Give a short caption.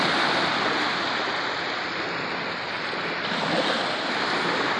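Small Gulf of Mexico waves breaking and washing up the beach at the water's edge.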